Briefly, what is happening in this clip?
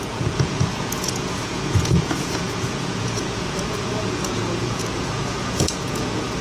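Scattered small metallic clicks and taps as hand tools and fingers work on a mobile phone's circuit board and metal frame, over a steady background hiss.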